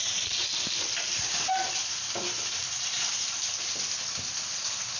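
Chicken pieces sizzling as they shallow-fry in hot oil in a non-stick frying pan, now browned and ready to come out. A wooden spatula scrapes and taps the pan as the pieces are lifted out, adding scattered short clicks over the steady sizzle.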